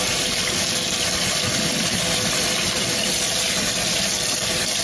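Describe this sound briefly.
Kitchen tap water running steadily into a stainless steel sink, splashing over a large paintbrush being rinsed and squeezed out under the stream.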